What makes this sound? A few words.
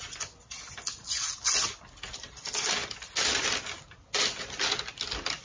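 plastic bag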